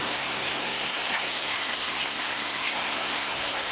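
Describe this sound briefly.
Heavy rain mixed with hail in a summer storm, a steady dense hiss of it striking pavement and a quilt-covered car.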